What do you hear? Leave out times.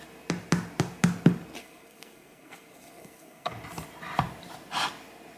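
Fingers tapping and knocking on the hard crust of a baked rye sourdough loaf resting on a wooden cutting board: short dull knocks.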